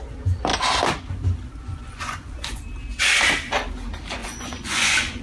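Small metal machine parts being handled: a series of clinks and knocks, then two short bursts of hiss about three and four and a half seconds in.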